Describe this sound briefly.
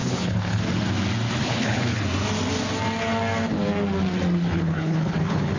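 Several dirt-track race cars running on the oval, engines revving and easing as they race.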